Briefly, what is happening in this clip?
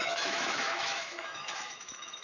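A tray of dishes crashing down.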